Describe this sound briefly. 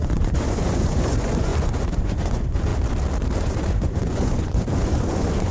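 Wind rushing and buffeting over a helmet-mounted camera's microphone on a moving motorcycle: a steady, loud, low rumble.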